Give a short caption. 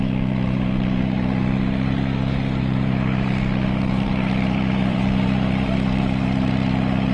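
Vintage Farmall tractor's four-cylinder engine working hard at steady revs, hauling a weight-transfer pulling sled at a slow crawl. The engine note holds steady with no revving up or down.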